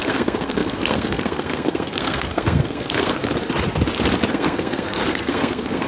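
Footsteps on a paved sidewalk at walking pace, over a crackly street background, with one heavier thump about two and a half seconds in.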